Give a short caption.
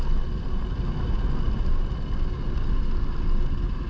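Yamaha Ténéré 700 adventure motorcycle's parallel-twin engine running steadily under way on a dirt track, with tyre and wind rush.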